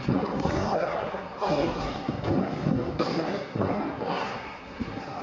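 Pro wrestling ring: a few sharp thuds and slams of bodies and feet on the ring canvas, with voices calling out throughout.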